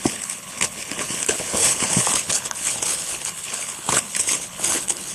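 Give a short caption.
Scissors cutting into a taped, plastic-wrapped parcel.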